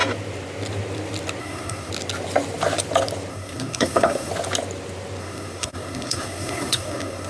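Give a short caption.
Scissors snipping loose, frayed threads off the zigzag-stitched raw edge of a voile net curtain: a series of short, faint snips at uneven intervals.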